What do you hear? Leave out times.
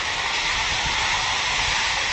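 Steady rush of water falling down the walls of a 9/11 Memorial reflecting pool, an even wash of sound with no breaks.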